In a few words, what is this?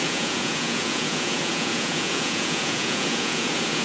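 hiss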